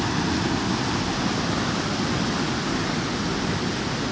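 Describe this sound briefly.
Fast-flowing river water rushing steadily, a strong current.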